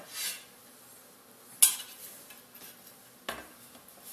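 Kitchen utensils clattering: a few short, sharp knocks, the loudest a little after one and a half seconds in and another about three and a half seconds in, as a carving knife and a cutting board are handled and set down on a countertop.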